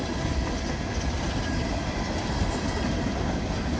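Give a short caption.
Empty CSX coal cars rolling past, a steady rumble of steel wheels on rail that holds at the same level throughout.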